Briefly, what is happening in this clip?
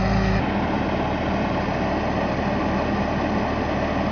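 Crawler rice combine harvester's diesel engine and threshing machinery running steadily as it moves through the field.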